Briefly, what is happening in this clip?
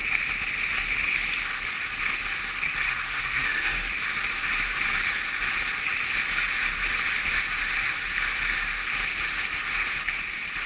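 Steady riding noise recorded on a moving motorcycle: wind rushing over the camera, with the engine and tyre noise running underneath, unchanging throughout.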